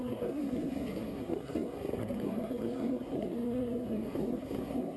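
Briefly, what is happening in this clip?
KTM 200 two-stroke dirt bike engine running and revving up and down as it is ridden along a rough trail, heard close from the rider's helmet.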